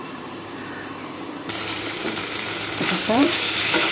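Spiced cauliflower frying in a pan, sizzling, with a spatula stirring through it. The sizzle is faint at first, jumps up abruptly about halfway through, and grows louder near the end.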